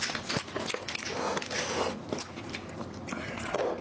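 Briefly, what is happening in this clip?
Close-miked eating of a braised sheep's head: wet chewing and lip-smacking, with sticky tearing and clicking cracks as bare hands pull meat and bone of the skull apart.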